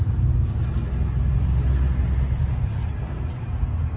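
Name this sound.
rumble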